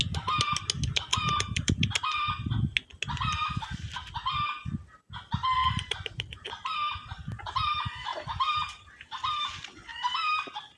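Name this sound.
chicken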